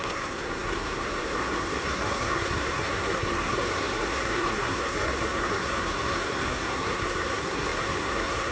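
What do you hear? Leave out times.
Steady, even hiss of room noise during a pause in pipe smoking.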